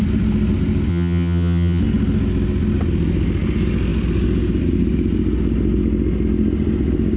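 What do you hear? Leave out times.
2014 BMW S1000RR's inline-four engine idling steadily at a standstill.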